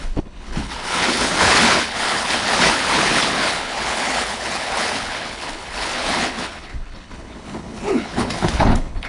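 Thin plastic mattress wrapping rustling and crinkling as it is pulled off and bunched up. Near the end comes a single heavy thump as the mattress is flipped over and dropped onto the floor.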